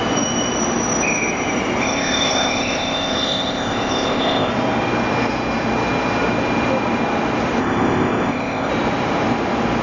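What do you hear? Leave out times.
DE10 diesel-hydraulic locomotive idling at a platform: a steady, loud engine noise.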